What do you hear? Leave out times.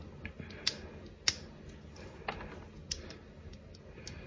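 Plastic Lego bricks clicking as they are handled and pressed together.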